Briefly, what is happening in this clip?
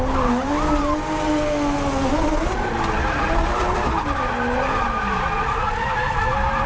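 Toyota Chaser JZX100 drift car heard from inside the cabin, its engine revving up and down through drifts with tyres squealing. The sound jumps abruptly a few times where the footage is cut between sections of the lap.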